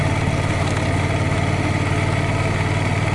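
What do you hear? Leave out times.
Yamaha MT-07's 689 cc parallel-twin engine heard from the rider's seat.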